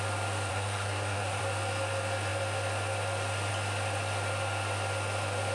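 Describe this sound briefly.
Motor-driven wheel cutter on a Schaublin 102 lathe running steadily, a constant motor hum and whine, as it cuts teeth in a brass clock wheel.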